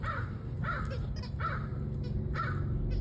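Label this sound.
crow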